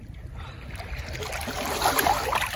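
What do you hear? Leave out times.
Small waves lapping and washing among shoreline rocks in shallow water, coming in several swells.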